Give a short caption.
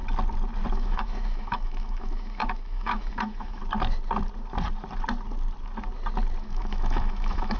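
A hiker's footsteps crunching and clicking on a stony, leaf-covered trail, step after step, over a steady low rumble on the microphone.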